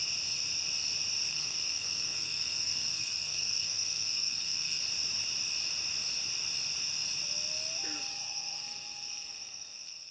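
Dense insect chorus of steady high trills in an evening wetland, with a faint short call about seven and a half seconds in, fading out near the end.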